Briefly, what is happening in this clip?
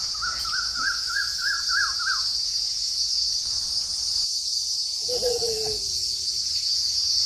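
Outdoor insect chorus: a steady high buzz of crickets or similar insects that carries on throughout.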